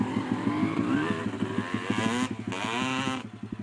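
Honda CR250R two-stroke motocross engine accelerating hard away, its pitch climbing and dropping with each gear change. It grows fainter near the end as the bike gets farther off.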